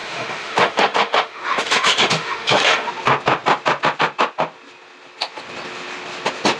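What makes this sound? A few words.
hammer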